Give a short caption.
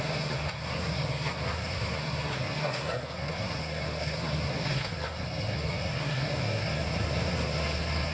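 Bobcat 751 skid steer's diesel engine running steadily, with short stretches of knocking and clatter a few times through.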